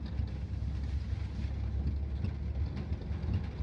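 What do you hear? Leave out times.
Pickup truck driving along a rough, rutted dirt track, heard from the open bed: a steady low rumble with frequent rattles and knocks from the truck going over bumps.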